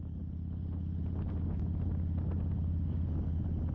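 Harley-Davidson V-twin motorcycle engine running steadily while riding, a low even drone with wind on the microphone, fading in over the first couple of seconds.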